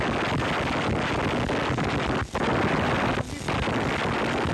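Electric arc welding in progress: the welding arc runs with a loud, steady hiss and briefly drops out twice, about two and a half and three and a half seconds in.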